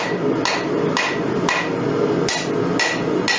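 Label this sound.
hammer on anvil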